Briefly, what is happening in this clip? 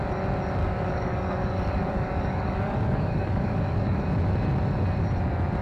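Multirotor drone in flight, heard up close from a camera mounted on the drone itself: the motors and propellers give a loud, steady buzz of several held pitches over a low rumble.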